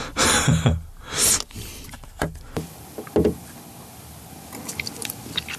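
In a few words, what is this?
chewing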